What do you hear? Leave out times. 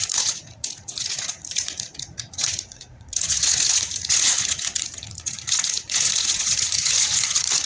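Clear plastic packaging bag crinkling and being torn open by hand, in dense irregular bursts of crackle.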